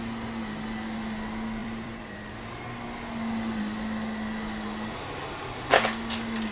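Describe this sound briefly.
Shark upright vacuum cleaner running steadily on carpet, a constant motor hum with a higher whine, as it is pushed back and forth.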